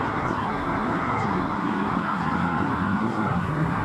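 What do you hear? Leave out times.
An ATR 72-500 turboprop airliner's twin engines running in a steady drone as it rolls along the runway for takeoff.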